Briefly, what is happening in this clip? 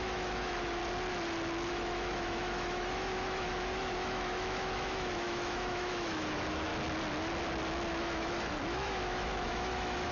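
Electric motor and propeller of an FPV model aircraft running at steady throttle, one constant tone over a steady hiss of wind and noise.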